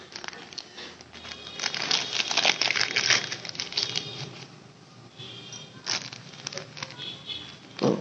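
Thin white paper packet crinkling and rustling in the hand as it is opened, busiest for a few seconds near the start, then a few light clicks as the copper pendant inside is taken out onto the paper.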